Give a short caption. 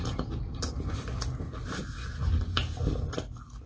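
A mouthful of pizza chewed with the mouth closed: scattered crunches and small, sharp clicks.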